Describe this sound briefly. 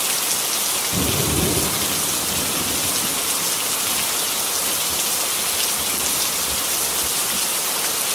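Steady rain falling.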